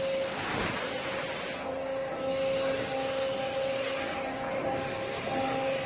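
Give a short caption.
Flow Mach 3 CNC waterjet cutting, its high-pressure jet hissing loudly over a steady machine whine.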